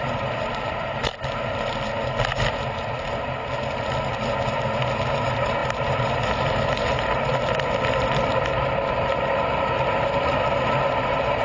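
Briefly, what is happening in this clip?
Steady wind rush over an action camera's microphone, mixed with the tyre and drivetrain noise of a road bicycle rolling on asphalt.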